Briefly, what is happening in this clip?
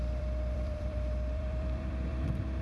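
Case 580L Turbo backhoe digging: the diesel engine runs steadily under load beneath a steady whine that wavers slightly as the boom and bucket move. Sharp clanks and scrapes of the steel bucket in the clay and spoil come now and then.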